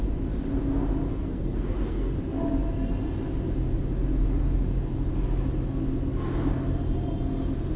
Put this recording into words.
Esch-sur-Alzette, main station, Wednesday morning, entrance hall ambience, (Sony PCM D50, Primo EM172)